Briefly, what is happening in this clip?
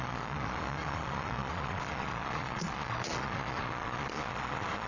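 Batting practice off a pitching machine.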